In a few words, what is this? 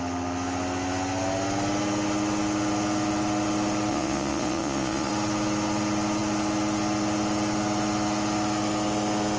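paramotor engine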